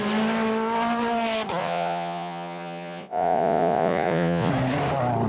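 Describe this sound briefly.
Rally cars' engines running at high revs on a gravel stage, in short clips joined by abrupt cuts.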